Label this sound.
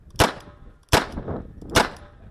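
revolver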